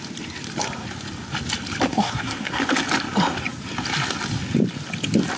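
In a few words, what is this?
water splashing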